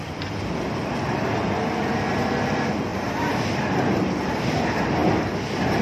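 Heavy diesel construction machinery running steadily, growing louder about a second in, as the concrete-filled tremie hopper and pipe are hoisted.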